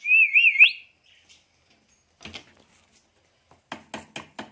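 Indian ringneck parakeet giving one loud warbling whistle that wavers up and down and climbs sharply at its end. Near the end comes a quick run of about six sharp clicks or taps.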